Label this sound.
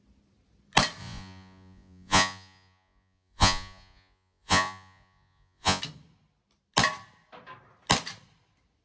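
CO2 pistol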